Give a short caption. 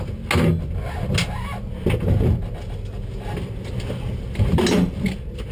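Knocks and bumps inside a parked race car's cabin as the driver moves about, over a low steady rumble.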